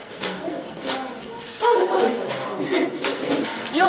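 Indistinct voices talking in a room, with scattered light clicks and knocks.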